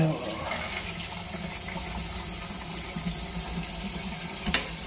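Water rushing steadily into a concealed wall-hung toilet cistern, with a surge as the isolating valve is opened with a flat screwdriver: the cistern filling. A single sharp click near the end.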